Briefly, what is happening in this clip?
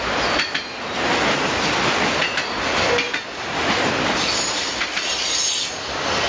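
Autorack freight cars rolling past: steady wheel-on-rail noise with sharp clicks and thin high-pitched wheel squeals.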